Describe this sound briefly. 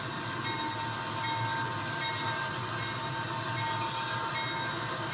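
Train running steadily.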